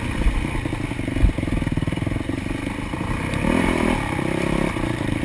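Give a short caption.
Dirt bike engine running on a trail ride, its pitch rising and falling as the throttle is opened and closed, with sharp knocks and clatter as the bike goes over rough ground.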